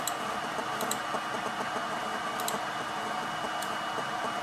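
Computer mouse clicking, about five short sharp clicks, several in quick pairs, over a steady hum with a faint high whine.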